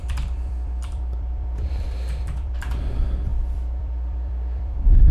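Computer keyboard typing: a quick run of key clicks, then a few more keystrokes about two seconds in. Near the end comes a single louder low thump.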